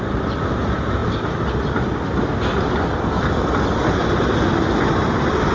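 Strong gusty wind buffeting the microphone: a steady rushing rumble that builds a little louder toward the end.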